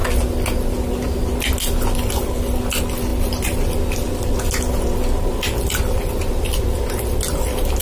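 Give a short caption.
Chewing and small mouth clicks from someone eating the last bits of an egg roll, scattered irregularly.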